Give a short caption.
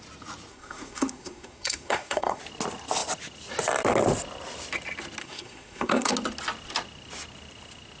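Small clicks, rattles and rustles of hands working wires and plastic connectors on an air conditioner's control board, scattered and irregular.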